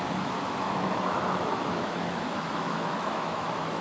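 Water pouring over a low dam waterfall: a steady, even rush of falling water.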